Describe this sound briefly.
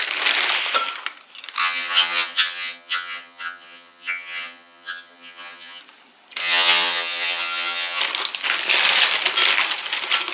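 Plastic cereal bag crinkling in irregular bursts as it is handled and pulled open.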